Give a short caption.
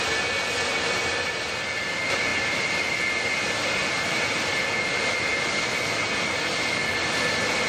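F-4EJ Phantom II jets' J79 turbojet engines running on the ground.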